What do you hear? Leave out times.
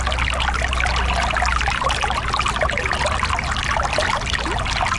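Small mountain stream spilling in a little cascade over rocks into a pool: steady trickling and splashing water, full of small splashes.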